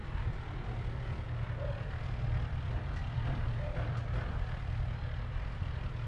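Steady low outdoor rumble with a hiss over it, and a few faint short chirps now and then.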